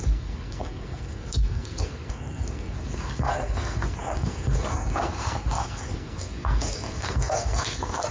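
Soft, sticky bread dough being kneaded by hand on a mat: irregular squelches, slaps and pats, with a heavier thud about a second in and more frequent squelching in the second half.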